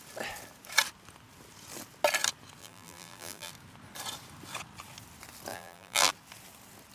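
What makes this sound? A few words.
spade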